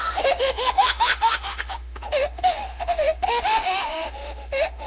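High-pitched laughter in rapid, repeated bursts of rising and falling pitch.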